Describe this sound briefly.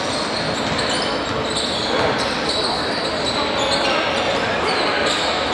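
Basketball bouncing on a hardwood gym floor among many voices, echoing in a large hall.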